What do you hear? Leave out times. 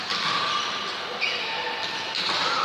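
Volleyball players' shoes squeaking on the indoor court floor: a run of short high squeaks at changing pitches, with a couple of sharp knocks from the ball late on, over the steady hum of a large sports hall.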